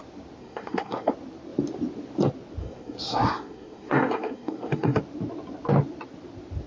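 Handling noises: an e-bike battery charger and its cables knocked, clicked and set down on a table, with three sharper knocks and a short rustle about three seconds in.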